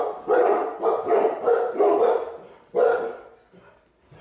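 Labrador retrievers barking in a rapid volley of loud, short barks, about eight in the first three seconds, then one more bark and a few faint sounds as the barking trails off.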